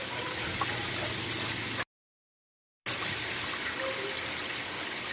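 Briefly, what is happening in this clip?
Small garden-pond fountain running, its dome of water steadily splashing and trickling onto the pond surface.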